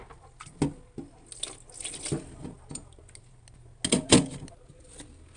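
Glutinous rice being washed by hand in an aluminium pot of water: soft irregular sloshing and swishing, with two louder knocks about four seconds in.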